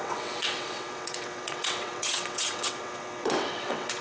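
Small metallic clicks and clinks as 10 mm bolts are handled and started by hand into the air box with a socket on a knurled extension, with one louder knock about three and a half seconds in. A steady low hum runs underneath.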